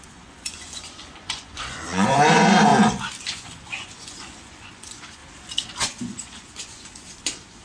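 A cow mooing once, a single call of about a second that rises and then falls in pitch, followed by a few light clicks and knocks.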